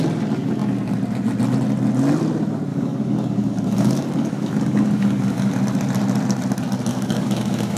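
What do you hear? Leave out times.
Plymouth Superbird race car's V8 idling steadily.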